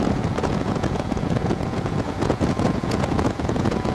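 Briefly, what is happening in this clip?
Wind rushing and buffeting over the microphone of a camera riding on a moving motorcycle sidecar, with the road and motorcycle noise beneath it.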